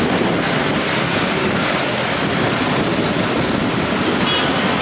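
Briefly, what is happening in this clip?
Heavy diesel trucks passing close by in loud road traffic.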